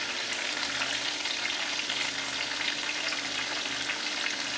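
Onion deep-frying in the oil of a small electric deep fryer: hot oil bubbling and crackling steadily, with many fine pops.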